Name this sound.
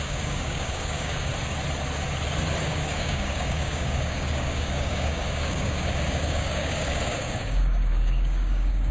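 vehicle engine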